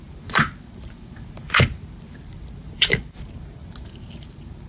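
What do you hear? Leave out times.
Thick slime in a glass jar being stirred and pressed with a wooden stick, giving about fifteen sharp pops at irregular gaps. Later this gives way to a dense, steady crackling crunch as fingers squeeze floam, slime packed with foam beads.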